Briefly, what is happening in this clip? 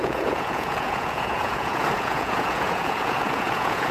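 Rushing wind and rolling wheel-on-rail noise of a moving electric train heard through an open window, a steady noisy rush whose tone changes abruptly several times.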